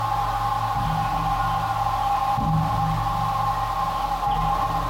Antalieptė, Lithuania, old hanging bridge
hanging bridge with a sign "No Trespass" (but the locals still walk through it). Geophone on some support wires.
Utenos apskritis, Lietuva, 15 May 2020